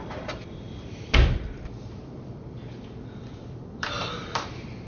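Kitchen cabinet door handled with a few light clicks, then shut with one heavy, deep thud about a second in. Two softer knocks follow near the end, over a faint steady low hum.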